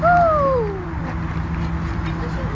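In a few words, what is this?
child voice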